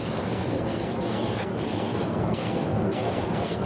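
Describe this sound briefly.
Gravity-feed compressed-air spray gun spraying paint in bursts. The hiss starts and stops many times as the trigger is pulled and let go, over a steady low hum.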